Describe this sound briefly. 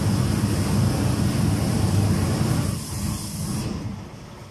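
Vacuum ironing table's suction blower running with steam hissing from a steam iron.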